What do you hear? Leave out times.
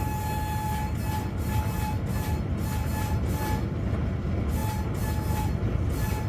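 Cab of an AGE-30 diesel-electric locomotive under way: a loud, steady rumble of engine and running gear, with a thin high tone that comes and goes several times.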